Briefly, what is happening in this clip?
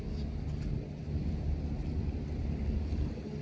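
Steady low rumble of a large container ship under way at close range, with a faint steady hum over it from its machinery.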